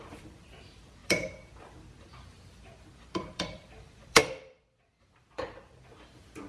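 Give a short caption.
A hammer tapping a piston-ring casting clamped on a lathe faceplate to true it up so it runs as true as possible: about six sharp metallic knocks with brief ringing, spaced irregularly.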